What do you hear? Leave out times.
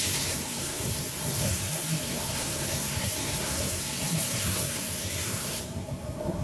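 Spray gun hissing as it atomises blending clear onto a car panel, in triggered passes.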